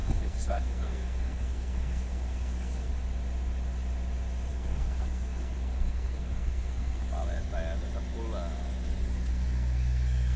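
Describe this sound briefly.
Steady low engine drone heard from inside a truck cab.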